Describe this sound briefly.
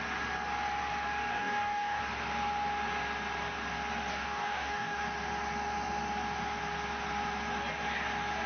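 Blower of a foundry's fuel-fired crucible furnaces running, a steady drone with a constant high whine and no breaks.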